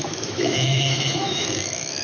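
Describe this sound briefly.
Orcas (killer whales) calling underwater, heard through a hydrophone: several squealing calls with short pitch glides, mixed with trains of fine clicks over a steady hiss of water noise.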